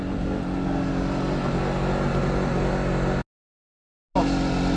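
A small engine on a fishing boat running steadily with an even, low hum. About a second of dead silence cuts in just past the middle.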